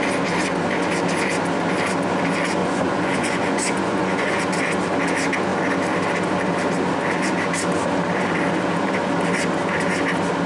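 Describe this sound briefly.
Someone writing by hand: a pen scratching over a surface in many short, irregular strokes, over a faint steady hum.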